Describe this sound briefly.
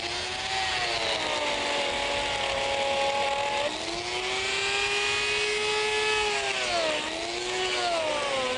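Hand-held electric die grinder cutting a groove into a block of ice.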